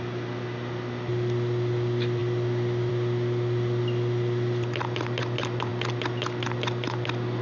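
Metal spatula stirring thick screen-printing ink in a plastic cup. In the second half comes a quick run of short clicking and scraping strokes, about six a second, as the blade knocks round the cup wall. A steady low machine hum runs underneath.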